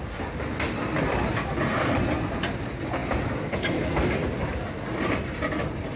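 Railway tank cars rolling past on the rails: a steady rumble of steel wheels, with clicks and clunks over the rail joints and a sharp knock about half a second in and another about one and a half seconds in.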